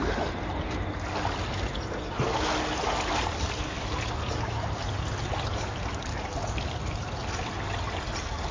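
Pond water splashing and running off a swimmer as he climbs out onto a wooden jetty, with a sharp knock against the planks about two and a half seconds in.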